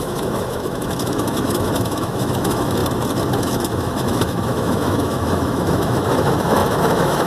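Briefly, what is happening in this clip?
Automatic car wash spraying water onto a car's windshield and body, a steady rain-like hiss heard from inside the cabin.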